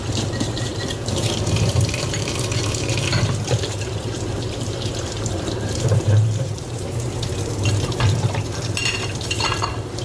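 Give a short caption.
Tap water running into a sink, with scattered clinks and knocks of cups and tools over a steady low hum.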